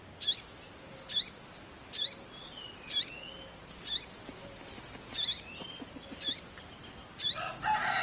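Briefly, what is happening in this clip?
Male olive-backed sunbird (sogon) singing.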